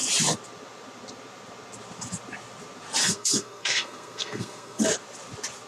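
Box cutter slitting the packing tape on a cardboard shipping box and the flaps being pulled open: a handful of short scraping, tearing sounds, the loudest near the end.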